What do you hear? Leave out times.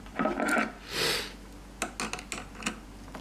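Small clicks, taps and scrapes of a screwdriver and fingers working the screws of a plastic terminal block inside a vacuum cleaner's housing, loosening the clamps to free the power-cable wires.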